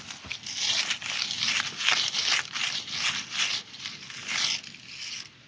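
Dry fallen leaves rustling and crunching in quick, irregular crackles, stopping suddenly about five seconds in.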